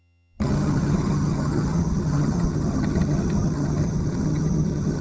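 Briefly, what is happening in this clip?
Wind and road noise on a camera riding on a moving bicycle.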